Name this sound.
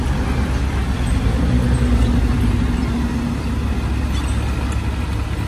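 heavy machinery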